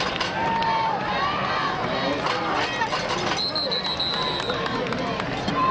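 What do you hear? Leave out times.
Football crowd in the stands, many voices talking and shouting over each other.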